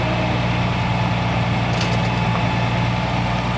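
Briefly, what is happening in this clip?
Caterpillar C13 inline-six turbo diesel of a Freightliner M2 digger truck idling steadily, a low even drone that does not change.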